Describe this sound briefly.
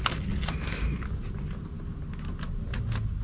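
Scattered sharp clicks and handling noise from close-up car wiring work: a plastic Scotch-lock tap connector being fitted onto the positive wire, over a steady low rumble.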